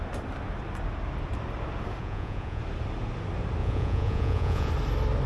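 Low rumble of a motor vehicle's engine with road noise, growing louder about four seconds in.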